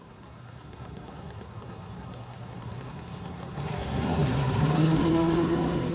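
Airboat engine idling, then revving up about three seconds in: the pitch rises and levels off higher, and the engine grows much louder as the propeller blows spray across the water.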